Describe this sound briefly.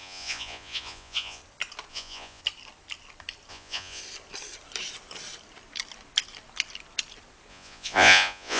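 A person chewing and crunching fried chicken close to the microphone, with many small sharp crunches and smacks.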